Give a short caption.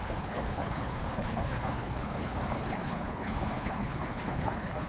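A steady low rumbling noise with a few sharp clicks and knocks, like fishing gear being handled on a kayak.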